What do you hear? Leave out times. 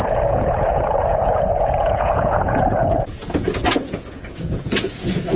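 Muffled underwater sound beside a boat hull: a low rumble with a steady drone.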